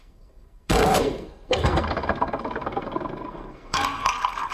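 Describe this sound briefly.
Mechanical clatter.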